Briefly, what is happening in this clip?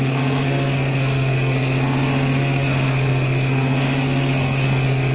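Napier Deltic T9-29 nine-cylinder two-stroke opposed-piston diesel engine running steadily inside a locomotive body, with an even, unchanging note.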